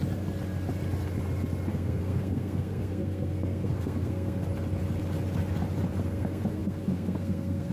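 Komatsu PC210 excavator's diesel engine running with a steady drone as the machine tracks through a shallow muddy stream, with dense irregular clattering from its steel tracks.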